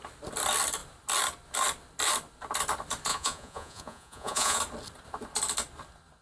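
Socket ratchet wrench clicking in short bursts, with pauses between them, as a 3/8-inch bolt is run down.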